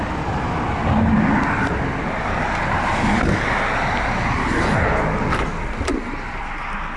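Honda Civic doors being worked: a sharp thud about halfway through, as a door is shut, then a lighter latch click a couple of seconds later as the rear door is opened, over steady outdoor background noise.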